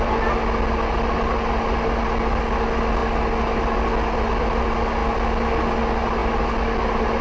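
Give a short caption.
Steady, loud hum and noise of a car engine idling, picked up by a dash camera inside the car.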